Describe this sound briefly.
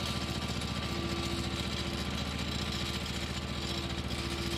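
Ursus C-330M tractor's two-cylinder diesel engine running steadily under load, pulling a plough through the soil.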